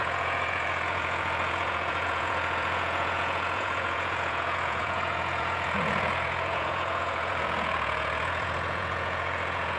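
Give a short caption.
Massey Ferguson 260 tractor's diesel engine running steadily under heavy load, hauling a fully loaded trolley hard enough to lift the tractor's front wheels off the ground.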